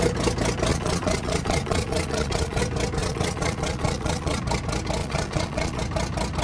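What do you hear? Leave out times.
Allis-Chalmers D17 six-cylinder diesel engine on a cold start.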